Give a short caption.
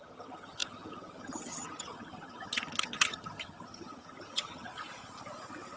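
Fast river current lapping and trickling against a wooden boat's hull, with scattered small clicks and taps.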